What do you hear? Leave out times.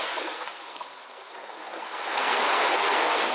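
Small sea waves washing in over low rocks and a coarse sandy beach, each one a rush of surf that swells and fades.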